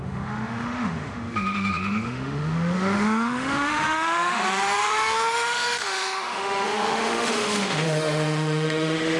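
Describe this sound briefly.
Drag-racing car engine accelerating hard.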